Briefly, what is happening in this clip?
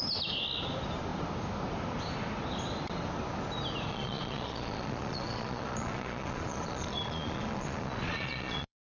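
A small songbird singing outdoors.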